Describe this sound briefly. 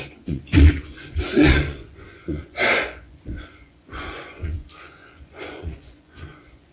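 A man breathing hard in gasps and sharp exhales, worn out from rapid burpees, with a few heavy thuds as he lands on a rubber floor mat.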